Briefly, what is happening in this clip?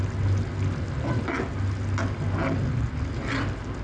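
Food cooking in a pan on the stove, a steady hiss.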